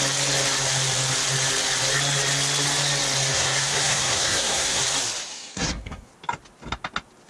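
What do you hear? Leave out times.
Electric random orbital sander running steadily against the bare steel of a front axle, sanding it toward a 400-grit finish.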